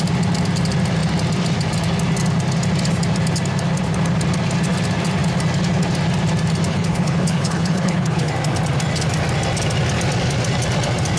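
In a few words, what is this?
diesel locomotive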